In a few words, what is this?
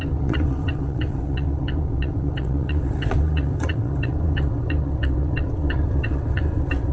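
car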